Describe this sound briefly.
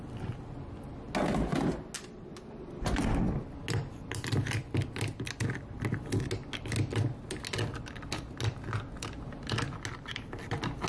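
Ice cubes clinking and rattling against a glass jar as an iced drink is stirred with a straw, many quick irregular clinks.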